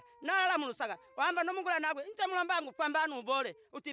Regina Munkuli, community based facilitator of Zubo Trust made this recordings with her friends.
the recordings are from the radio project "Women documenting women stories" with Zubo Trust.
Zubo Trust is a women’s organization in Binga Zimbabwe bringing women together for self-empowerment.
23 July, 11:40